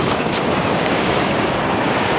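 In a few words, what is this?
wind noise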